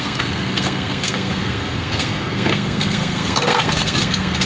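A few light clicks and clinks of small metal screws being handled, over a steady low hum.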